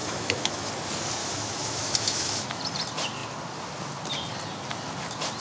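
Metal tongs clicking lightly a few times against the grill grates and skewers as swordfish skewers are lifted off a gas grill, over a steady low hiss.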